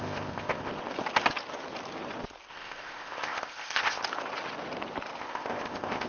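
Mountain bike rolling downhill over rough trail: steady tyre and wind noise, with scattered knocks and rattles from the bike over bumps.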